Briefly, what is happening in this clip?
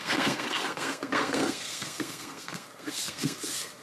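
Handling a cardboard shipping box: irregular rustles, taps and knocks on the cardboard.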